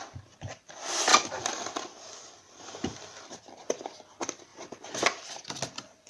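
Cardboard packaging being handled: panels of a cardboard box sliding and rubbing, with light taps and knocks, and a longer scraping rustle about a second in.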